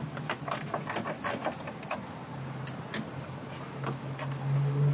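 Metal clicks and clinks of a 10 mm wrench being handled and fitted onto the bolts on the back of a stair-lift chair base. A low steady hum comes in about halfway through and grows louder near the end.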